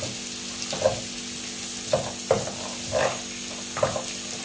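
A wooden spatula stirs ginger-garlic paste and whole spices frying gently in oil in a metal pan, scraping and knocking against the pan about five times over a steady low hum.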